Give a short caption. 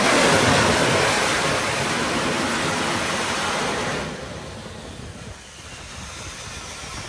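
Jet engines of a MiG-29K fighter running loud as it comes in and lands on an aircraft carrier deck.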